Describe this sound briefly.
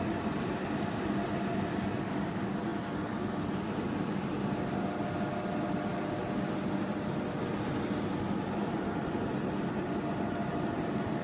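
Snack pellet production line machinery running steadily: a constant, even mechanical hum with steady tones and a faint high whine, unchanged throughout.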